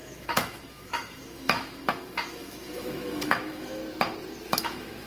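A butcher's cleaver chopping beef on a wooden chopping block. It lands about ten sharp chops, roughly two a second.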